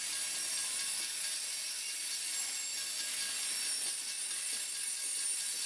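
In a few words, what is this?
freight train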